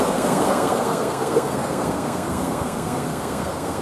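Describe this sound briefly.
Choppy sea water lapping and sloshing steadily around a kayak close to a rocky shore.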